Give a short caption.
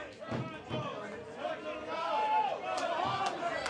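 A crowd of fight spectators and cornermen shouting and cheering, many voices overlapping over steady crowd chatter.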